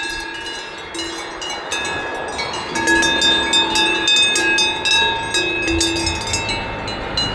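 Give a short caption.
Cowbells clanking and ringing, the strokes coming thick and fast over lingering bell tones.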